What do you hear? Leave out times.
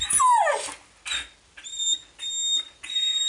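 Samoyed puppy whining in a string of short, high, thin, whistle-like tones like a tea kettle.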